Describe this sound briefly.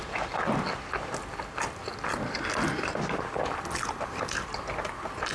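Close-miked chewing and biting from a person eating chicken and sausage.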